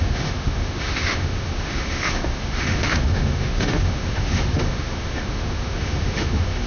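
Fabric cat tunnel rustling as a cat inside claws and paws at its wall, in short scrapes about a second apart.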